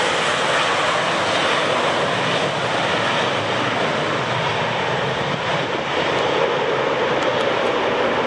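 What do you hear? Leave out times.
Airbus A318 jet engines at takeoff thrust during the takeoff roll and lift-off.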